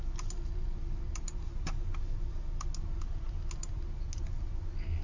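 Scattered clicks of a computer mouse and keyboard keys, about a dozen irregular taps, as a list is copied and pasted into a spreadsheet, over a steady low hum.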